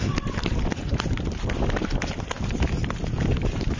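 Several people running on a paved road, many quick, irregular footfalls over a steady low rumble.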